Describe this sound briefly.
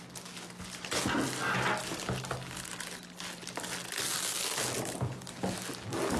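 Thin plastic mailer bag crinkling and tearing in irregular bursts as it is ripped open and pulled off a cardboard box.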